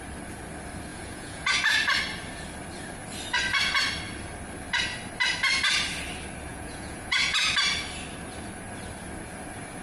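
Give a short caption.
Oriental pied hornbill calling.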